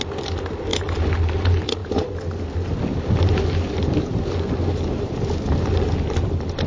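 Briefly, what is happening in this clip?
Mountain bike ridden over gravel and dirt tracks, heard through an action camera's microphone: wind buffeting the microphone and tyre rumble, with many sharp knocks and rattles from bumps.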